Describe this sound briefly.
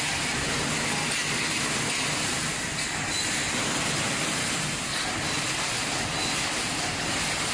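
Steady machinery noise from a wire mesh welding machine line running.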